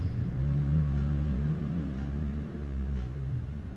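A low motor rumble with a steady hum, setting in about half a second in and easing off near the end.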